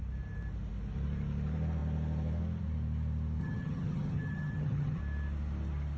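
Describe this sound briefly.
Heavy diesel earthmoving machinery running hard.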